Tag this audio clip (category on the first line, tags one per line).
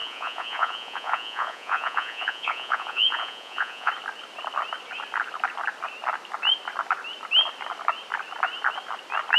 Soundscapes > Nature
croak
night
toads
whistle
nature
midnight
birds
frogs
pond
chirrup
chirps
marsh
swamp
calls
insects
wetlands